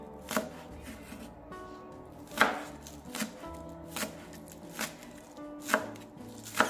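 Kitchen knife chopping spring onions on a bamboo cutting board: about eight separate sharp knocks of the blade cutting through the stalks onto the board, roughly one a second, the loudest a little over two seconds in.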